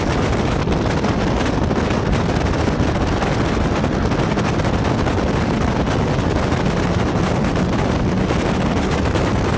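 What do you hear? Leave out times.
Wind rushing over the microphone of a camera on an open Caterham Seven race car at speed, a steady loud hiss with the car's engine running underneath.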